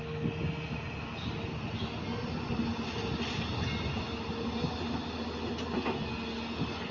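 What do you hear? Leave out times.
Hyundai crawler excavator running with a steady engine and hydraulic hum.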